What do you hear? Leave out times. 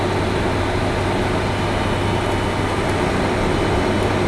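Steady flight-deck noise of a Boeing 747-400ERF freighter on the ground: the engines at idle and the air-conditioning and equipment hum, with constant low and high tones.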